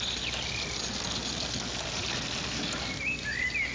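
Woodland ambience: a steady background hiss with a few short bird chirps near the end.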